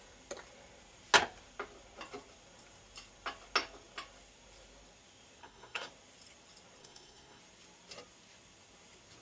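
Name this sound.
hand tools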